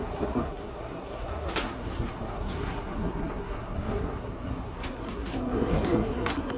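Stockholm metro train in motion: a steady rumble with a faint held tone and scattered knocks and rattles, getting louder around five and a half seconds in.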